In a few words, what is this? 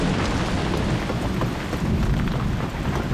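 thunderstorm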